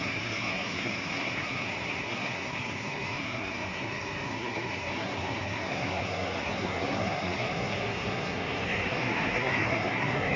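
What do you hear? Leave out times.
A heavy truck's diesel engine labours up a grade and grows louder as it passes close by, over a steady hiss.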